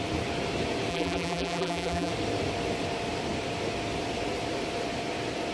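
Brasília Metro Série 1000 train standing at the platform with its doors open, its onboard equipment giving a steady hum with one constant whine.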